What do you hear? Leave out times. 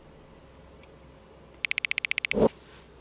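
Sharp clicks.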